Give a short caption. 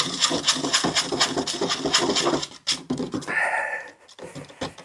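Old paint being stirred in its tin, a stirrer scraping and churning round the inside in long runs of rapid strokes to mix back paint that has sat for a long time.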